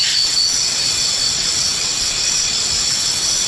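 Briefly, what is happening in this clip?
Summer insects shrilling.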